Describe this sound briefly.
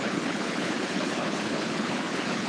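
Niagara River rapids: a steady, unbroken rush of white water.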